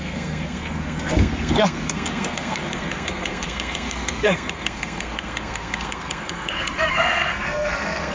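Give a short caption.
Chickens calling around the coop.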